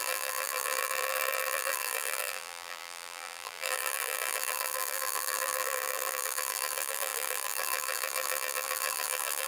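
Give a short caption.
Sharpening stone on a guided-rod knife sharpener rubbing back and forth along the edge of a XINZUO Damascus kitchen knife, a steady grinding rasp.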